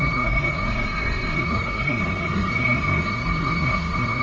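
AW139 helicopter cockpit noise during takeoff: a steady low rumble from the engines and rotor, with several steady high-pitched whining tones over it.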